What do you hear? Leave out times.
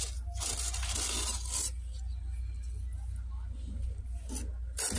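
Freezer frost being scraped and gathered by hand.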